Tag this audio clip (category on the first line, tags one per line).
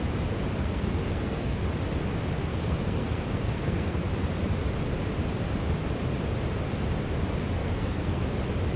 Sound effects > Natural elements and explosions
Albi
France
FR-AV2
hand-held
Mono
morning
water